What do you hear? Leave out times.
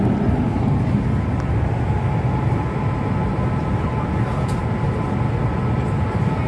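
Inside an E6-series Komachi Shinkansen car pulling into a station.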